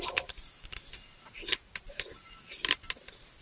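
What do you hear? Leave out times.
Dry melon seeds roasting in an aluminium pot, rustling and scraping as a wooden spoon stirs them.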